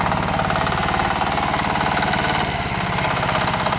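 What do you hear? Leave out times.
Chinese 10 horsepower air-cooled single-cylinder diesel on a Sears Suburban ST16 garden tractor, running steadily with a hard, rapid diesel knock as the tractor is driven. The engine is kept below full speed because it is still being broken in.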